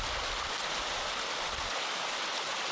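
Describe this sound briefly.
Steady, even rushing noise like running water.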